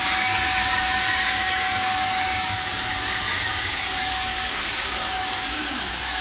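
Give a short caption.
Handheld electric paint spray gun running steadily while spraying paint: a constant motor whine over a rushing hiss of air and spray.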